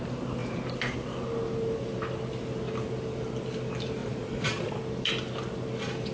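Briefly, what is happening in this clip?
Forks clinking and scraping against plates of pasta and salad, irregular sharp taps scattered through the meal.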